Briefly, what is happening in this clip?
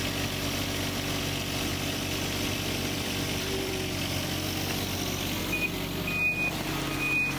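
Wacker Neuson ET24 mini excavator's diesel engine running steadily while the machine tracks.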